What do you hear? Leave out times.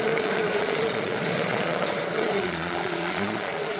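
Nissan Patrol off-roader's engine running as it drives through deep mud close by.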